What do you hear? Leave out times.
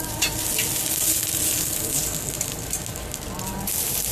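Lamb sizzling on a hot Genghis Khan grill: a steady hiss of fat and juices spitting, with scattered crackles and pops.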